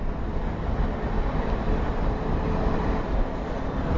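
Steady wind and road rush on a moving motorcycle rider's microphone in the rain, with a low rumble underneath and no distinct engine note.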